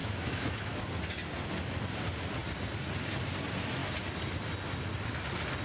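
Freight train of tank cars rolling past, a steady rumble of steel wheels on rail with a few brief, sharp high-pitched clicks.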